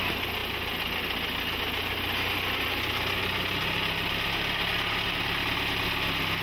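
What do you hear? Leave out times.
Mercedes-Benz Unimog U 5023's four-cylinder diesel engine running steadily at low revs as the truck crawls over rocks.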